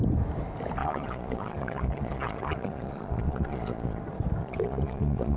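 Water lapping against a small outrigger canoe, with a steady low rumble of wind on the microphone and scattered short ticks.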